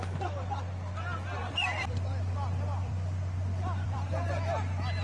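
Players shouting short calls to one another during a football match, several voices overlapping, over a steady low hum. A single sharp knock comes about one and a half seconds in.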